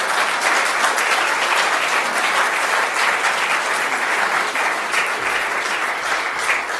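Audience applauding steadily after a welcome to country.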